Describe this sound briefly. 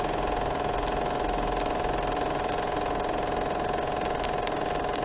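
Steady mechanical whirring of a small motor-driven machine, with a constant hum.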